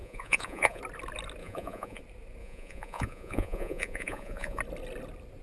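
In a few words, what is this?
water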